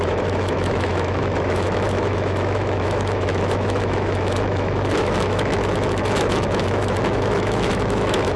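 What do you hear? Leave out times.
Motorcycle engine running close to the microphone at a steady road speed.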